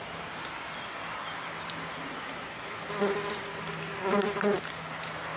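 A flying insect buzzing close by, swelling to its loudest about three to four and a half seconds in, over a faint steady low hum, with a few light ticks.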